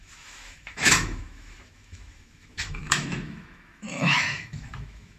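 Doors of an old pre-war lift being opened: a clack as the car's inner double doors are unlatched, a louder bang about a second in as they swing open, then the metal landing door's latch clicks twice near the middle and the door is pushed open with a short swish.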